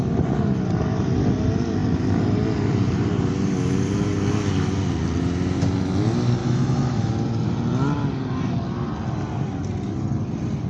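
Sport-bike engines running, their revs rising and falling unevenly as riders hold wheelies, under a steady noisy rush.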